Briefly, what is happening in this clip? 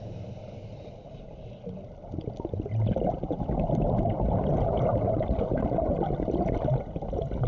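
Scuba diver breathing through a regulator underwater.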